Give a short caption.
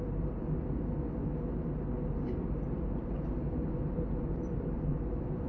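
Airliner cabin noise in cruise: a steady drone of engines and airflow with a constant hum.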